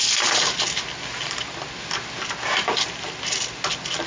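A few small clicks and light rustling as a laser-cut wooden leg is fitted onto a servo of a Nybble robot cat by hand.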